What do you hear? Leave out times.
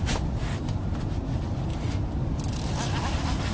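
Fishing rod handling on a boat.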